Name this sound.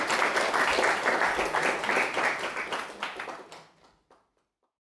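applause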